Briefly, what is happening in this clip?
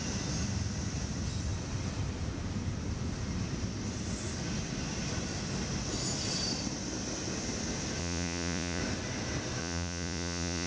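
Double-stack container train rolling past close by: a steady, loud rumble of wheels and well cars on the rail, with a continuous high-pitched wheel squeal over it.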